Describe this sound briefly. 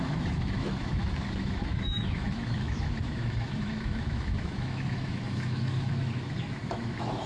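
A motor vehicle's engine idling steadily with a low hum, with a few faint clicks over it.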